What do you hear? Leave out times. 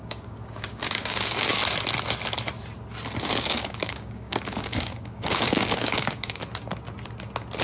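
Plastic food packets crinkling and rustling in irregular bursts as they are handled and shifted in a cardboard box, with a few knocks of bottles and jars.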